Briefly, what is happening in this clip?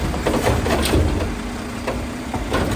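Mack LR front-loader garbage truck working at the curb: the engine and hydraulics hum steadily under repeated clanks and air hisses from the Curotto Can arm.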